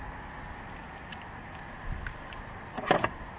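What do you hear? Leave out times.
A few short clicks and knocks, like tools or small parts being handled.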